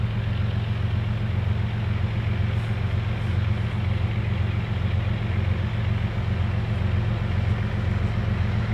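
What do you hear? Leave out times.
Diesel engines of several BNSF freight locomotives leading a train of tank cars, a steady low rumble with a throb, growing louder as the train approaches.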